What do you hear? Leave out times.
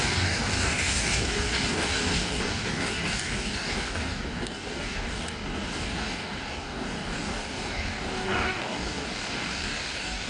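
Long freight train's wagons rolling past, wheels clacking steadily over the rail joints.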